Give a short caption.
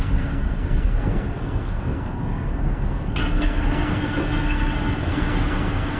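Large passenger ferry's engines and propellers running with a deep, steady rumble, the propellers churning the water at the stern.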